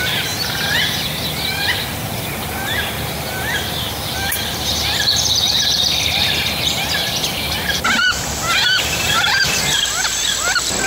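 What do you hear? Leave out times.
Wood ducks calling.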